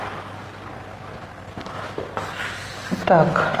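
Chalk writing on a blackboard: faint scratching and light taps. A woman's voice begins speaking near the end and is the loudest sound.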